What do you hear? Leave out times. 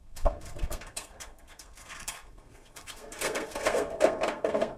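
Clicks, taps and light rattles of small screws, nuts and hand tools handled against a metal computer case, coming in irregular bursts.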